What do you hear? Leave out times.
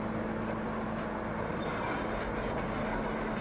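Several heavy tracked excavators working under load as they lift a broken concrete slab.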